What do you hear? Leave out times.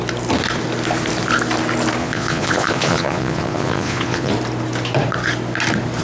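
A person chewing and biting into a snack, with scattered short clicks and light knocks over a steady low hum.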